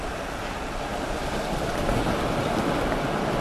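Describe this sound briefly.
Longboard wheels rolling over asphalt: a steady rumbling road noise.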